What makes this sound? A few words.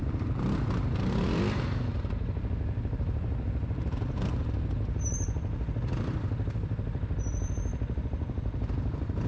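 ATV engine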